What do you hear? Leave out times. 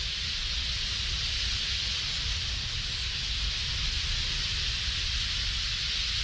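A vast flock of bramblings over their roost, countless calls and wingbeats blending into a steady high hiss, with a steady low rumble underneath.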